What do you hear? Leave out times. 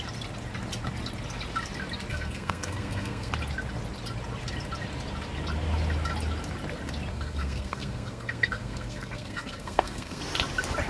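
Water dripping and trickling from a mirror-polished sphere water feature into its basin, many small scattered drips.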